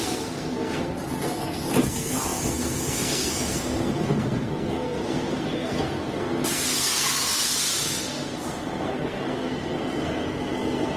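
Inside a Stockholm Metro C14 train car standing at a platform: a steady hum, with a click about one and a half seconds in and a hiss lasting over a second about six and a half seconds in.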